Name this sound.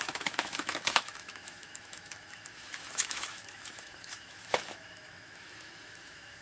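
plastic sack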